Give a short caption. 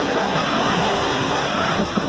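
Steady, loud rush of the Iguaçu Falls.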